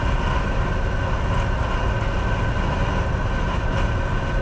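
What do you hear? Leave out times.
Semi truck driving: a steady, unchanging low rumble of engine and road noise with a constant whine above it.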